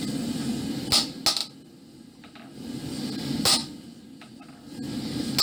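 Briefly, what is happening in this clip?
Five sharp metallic blows of a hammer on a hand-held chisel set on a red-hot iron bar on the anvil.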